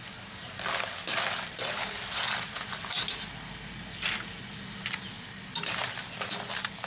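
Corn tortilla pieces sizzling as they fry in hot oil in a stainless steel pan, with a wire skimmer scraping and clinking against the pan now and then as the pieces are stirred and lifted out.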